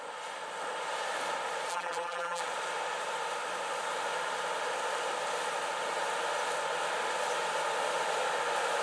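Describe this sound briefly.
Case IH Steiger 370 HD tractor's diesel engine running steadily under load while pulling a disk ripper through corn stubble, growing gradually louder as the tractor approaches.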